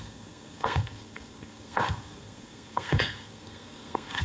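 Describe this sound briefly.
A sharp knife hand-chopping raw beef tenderloin into a coarse dice for steak tartare.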